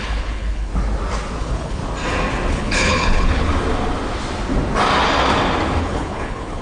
This is the sound of Oliver Henry, June Moulder and Janet Robertson of the Shetland Wool Brokers judging wool on the hoof at the Shetland Flock Book. This involves checking the fleeces of sheep in their pens and judging their quality. You can only hear them faintly in this recording - the other sounds are a cow that was also in the Auction Marts, the sounds of the metal gates clanging, and a ram that was baaing.